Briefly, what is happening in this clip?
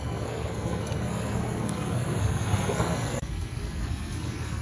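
Heavy rain falling on a flooded street: a steady hiss of drops hitting standing water.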